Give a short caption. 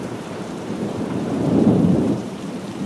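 Rain falling steadily with rolling thunder.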